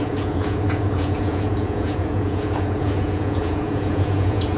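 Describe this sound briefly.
A steady low mechanical hum with a few scattered sharp clicks.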